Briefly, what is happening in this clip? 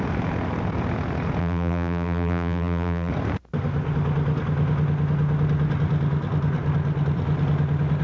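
Propeller aircraft engines running as light planes taxi, a continuous drone broken by several brief silent gaps.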